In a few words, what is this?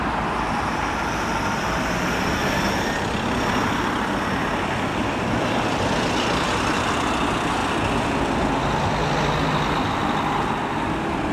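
traffic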